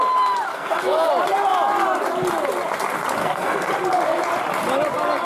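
A small live crowd shouting and clapping, many voices calling out over one another, with clapping running through most of it.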